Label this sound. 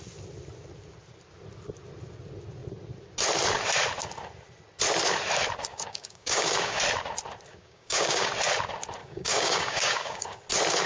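pistol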